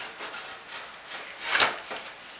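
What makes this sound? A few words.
inspection camera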